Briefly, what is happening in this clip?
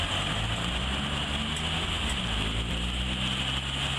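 Diesel engine of a flatbed semi-truck driving past.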